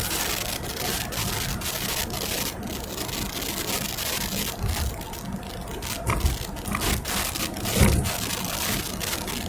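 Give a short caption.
Car driving, heard from inside the cabin: steady low road and engine rumble.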